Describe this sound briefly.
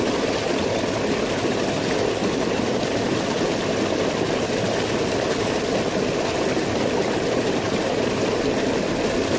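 Small rocky stream splashing and cascading over boulders: a steady, even rush of water.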